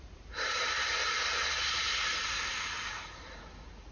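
One long breath out through the mouth. It starts sharply about half a second in and tapers away over nearly three seconds: a slow exhalation taken while holding an isometric exercise.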